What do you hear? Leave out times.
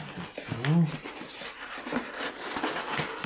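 Cardboard box being worked open by hand, a continuous close scraping and rustling of cardboard flaps.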